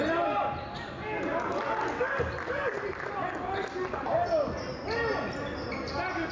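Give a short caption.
Game sounds on an indoor basketball court: the ball bouncing on the hardwood floor, sneakers squeaking in short rising and falling chirps, and voices calling out.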